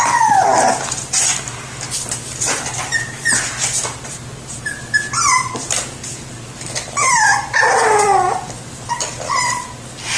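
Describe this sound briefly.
Jack Russell Terrier puppy giving high-pitched cries that slide down in pitch while it plays with a plush toy.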